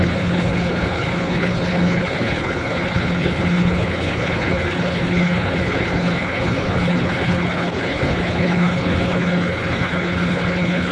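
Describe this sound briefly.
Makino MAG3.EX five-axis horizontal machining centre milling with its 174 HP spindle under coolant: a loud, steady machining drone with a strong low hum that wavers slightly and a fainter higher whine above it.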